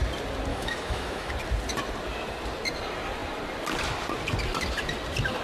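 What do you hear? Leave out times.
Badminton rackets striking a shuttlecock in a fast doubles rally: a run of short, sharp smacks.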